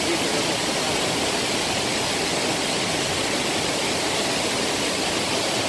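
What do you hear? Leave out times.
Steady rush of flowing water, an even unbroken noise.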